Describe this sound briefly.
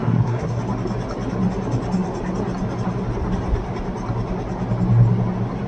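Colouring pencil scratching back and forth on paper in short shading strokes, over a low steady hum.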